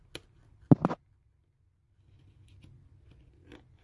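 Plastic clicks and snaps as the HP ZBook 14u G4 keyboard is pried up from its latch clips with a thin pry tool: one click, then a loud double snap about a second in, and a few fainter clicks near the end.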